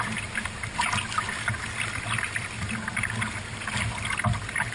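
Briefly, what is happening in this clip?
River rapids: water rushing and splashing against the bow of a kayak, a steady rush with many small irregular splashes and slaps of water on the hull.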